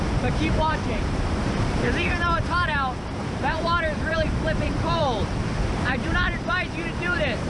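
Glacial creek rapids rushing steadily, with wind on the microphone. Over them a man lets out a string of short wordless vocal sounds that slide up and down in pitch.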